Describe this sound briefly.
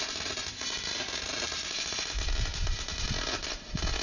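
MIG welder laying a bead on steel chassis tubing with half-argon, half-CO2 shielding gas. A brief blip comes first.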